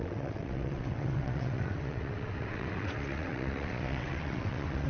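Steady low rumble of outdoor background noise, with a few faint ticks.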